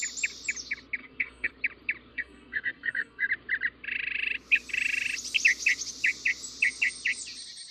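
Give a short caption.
Birds singing.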